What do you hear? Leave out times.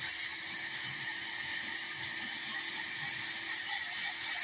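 Large vertical band saw running and ripping a wooden plank fed through its blade.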